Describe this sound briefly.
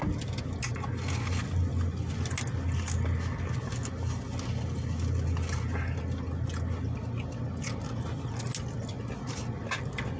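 Chewing and mouth sounds from a man eating with a full mouth, with scattered sharp clicks and handling noises.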